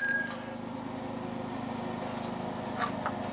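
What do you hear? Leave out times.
Scattered sharp metal clinks and knocks from hand tools, bolts and a brake caliper bracket as the bracket is unbolted from a truck's front wheel hub and set down.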